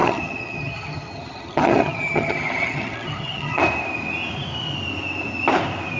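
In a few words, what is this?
fireworks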